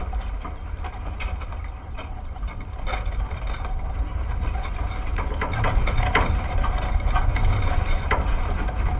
Bikuskis, Lithuania, the fence at abandoned sport yard
contact microphones on the fence surrounding abandoned sport yard
18 May 2019